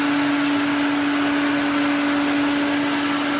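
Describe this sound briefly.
Food retort sterilizer running with its pump motor: a steady machine hum with a constant low tone.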